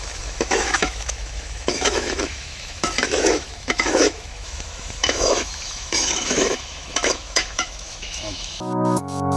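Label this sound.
stirring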